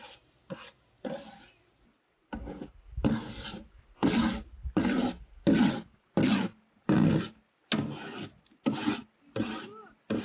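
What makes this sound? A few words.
ladle stirring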